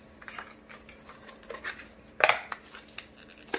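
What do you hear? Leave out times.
A metal Zippo butane torch insert and its small boxes handled on a table.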